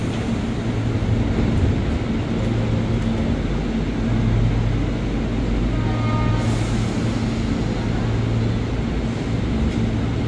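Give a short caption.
JR 205 series electric commuter train standing at the platform, its equipment giving a steady hum.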